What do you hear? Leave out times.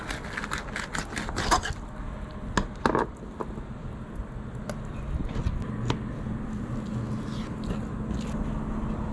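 Fillet knife scraping and slicing on a plastic cutting board as a rainbow runner is filleted and skinned, with a few sharp knocks.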